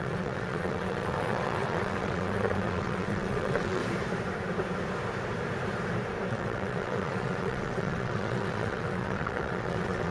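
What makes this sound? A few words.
car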